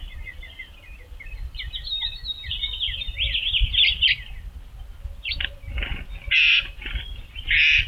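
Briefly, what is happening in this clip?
Small birds chirping and twittering in quick runs of high notes.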